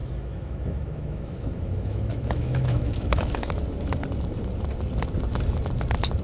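Steady low rumble of a car cabin on the move. From about one and a half seconds in there is a run of irregular light clicks and crinkles as a plastic spit bottle is handled and raised to the mouth.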